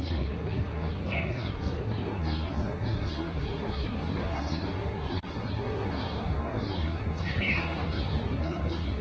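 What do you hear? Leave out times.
Birds chirping repeatedly.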